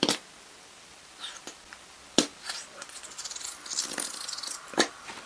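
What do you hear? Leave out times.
Plastic ketchup squeeze bottle being squeezed over omelet rice.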